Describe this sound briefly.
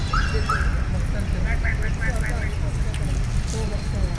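Birds calling outdoors.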